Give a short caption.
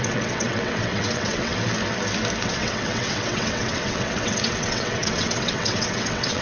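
Garlic sizzling gently in a pool of oil in a tilted stainless steel frying pan over a low gas flame: a steady soft bubbling hiss.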